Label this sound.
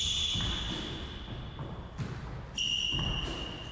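footsteps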